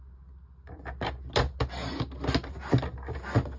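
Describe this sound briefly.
Paper trimmer cutting cardstock.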